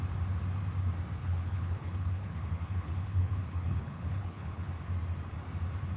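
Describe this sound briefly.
Steady low rumble of a car driving at an even pace, heard from inside the cabin.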